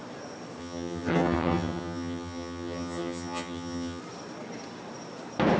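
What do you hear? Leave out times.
Aerial firework shells bursting at a distance.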